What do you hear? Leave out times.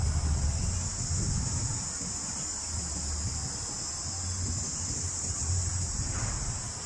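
Steady, high-pitched insect chorus droning without a break, over a low uneven rumble on the microphone.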